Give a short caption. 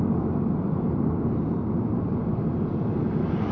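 Steady road and engine noise inside a moving car's cabin: a constant low drone with tyre rumble, and a few faint ticks.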